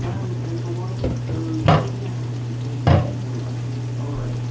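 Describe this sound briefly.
Diced carrots and green peas frying in oil in a wok, a steady sizzle over a low hum.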